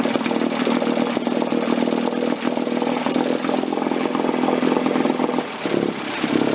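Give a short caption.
Two-stroke outboard motor running just after being pull-started.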